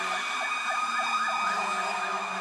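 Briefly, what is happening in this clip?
A 1999 Pierce Saber fire engine passes with its engine and road noise.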